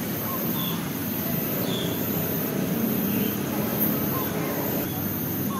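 Insects keeping up a very high-pitched pulsing trill, about one pulse a second, with a few faint short bird-like chirps and a low steady rumble beneath.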